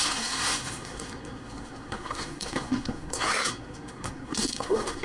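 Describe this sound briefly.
Plastic shrink wrap on a trading-card box being slit with a small cutter and peeled away, crinkling and tearing in short scratchy strokes.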